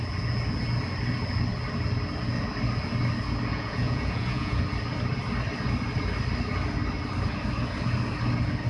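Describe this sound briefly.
HVAC equipment running: a steady low hum with a rushing noise over it and a faint, thin high whine.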